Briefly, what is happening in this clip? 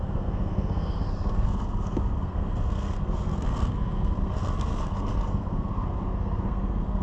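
A steady low mechanical drone, like a running engine or machine.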